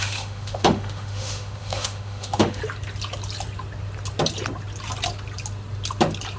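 Sponge-rinsing a wet puppy in a stainless steel kitchen sink to get the shampoo suds out: water trickling and dripping, with a short splash about every two seconds as the sponge is dipped and squeezed. A low steady hum runs underneath.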